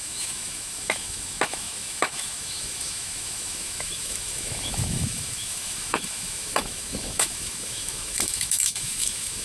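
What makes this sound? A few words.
knocks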